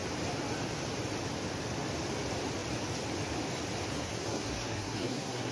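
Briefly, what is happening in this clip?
Steady rushing of a shallow mountain river pouring over rock ledges in small rapids, with no pauses or changes.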